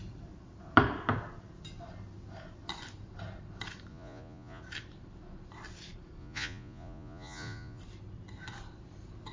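A steel spoon knocking and scraping against stainless steel bowls as powdered sugar is tipped in and mixed, with one louder clank about half a second in, then short scraping strokes about twice a second.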